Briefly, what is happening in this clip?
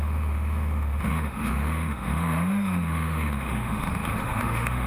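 Sport quad (ATV) engine running hard under load on sand. It holds a steady pitch for most of the time.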